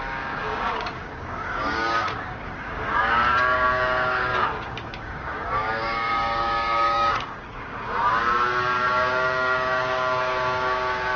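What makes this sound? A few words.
electric motor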